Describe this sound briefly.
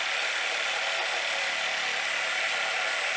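Corded reciprocating saw cutting through plywood to finish a circular-saw cut.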